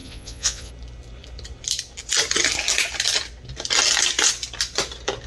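Plastic wrapping being peeled and torn off a Mini Brands capsule ball, crinkling in two loud bursts about two and four seconds in, with scattered small clicks and taps of handling between.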